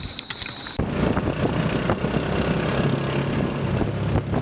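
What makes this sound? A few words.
vehicle engine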